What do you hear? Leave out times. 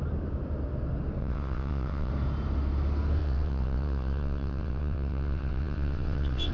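Diesel engines of a line of modern farm tractors running close by, a loud, steady low hum.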